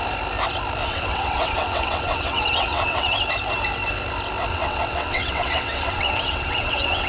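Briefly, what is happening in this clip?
A dense chorus of wild bird calls: many overlapping short chattering calls that carry on throughout.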